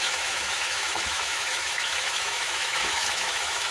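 Raw chicken pieces sizzling in hot oil in a pot, a steady frying hiss with a few scattered pops, just after being added to the oil.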